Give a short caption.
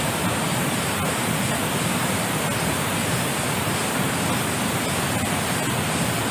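Water rushing steadily as a continuous, even hiss.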